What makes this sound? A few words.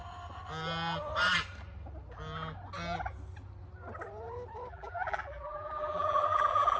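goose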